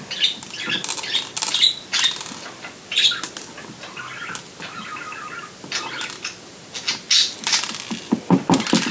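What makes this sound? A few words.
beads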